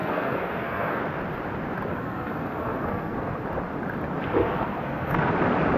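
Small sea waves washing onto a sandy beach, with wind rumbling on the microphone; the wash swells louder near the end.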